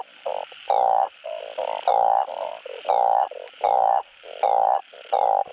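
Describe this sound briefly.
Truncate-snouted burrowing frog (Glyphoglossus molossus) calling.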